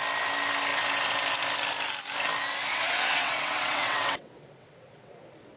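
Power hammer drill boring into the concrete slab through the steel base channel, drilling an anchor hole. It runs steadily at full speed for about four seconds, then stops abruptly.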